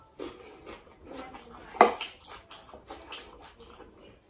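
Close-up chewing and mouth sounds of someone eating rice by hand, with soft squishes as her fingers work the rice on the plate. One sharp, loud sound about two seconds in stands out above the rest.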